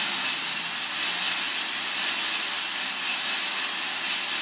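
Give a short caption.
Coffee-Tech FZ-94 lab drum roaster running mid-roast: a steady mechanical whir and hiss.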